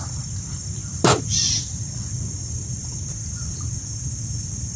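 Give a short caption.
Steady high trilling of crickets.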